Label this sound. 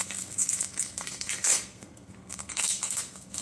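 foil wrapper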